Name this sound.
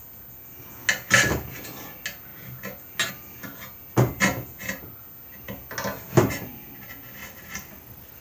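metal hardware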